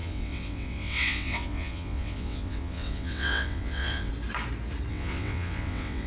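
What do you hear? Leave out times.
Small clicks, taps and scrapes of hand work on fishing-rod sections.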